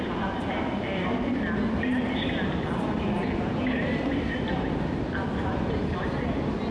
Altstadt-Nord, Köln, Deutschland - Köln Hauptbahnhof / Cologne Central Station
Geräusche aus dem Kölner Hauptbahnhof, Gleis 10. / Noise from the Cologne main train station, railway 10.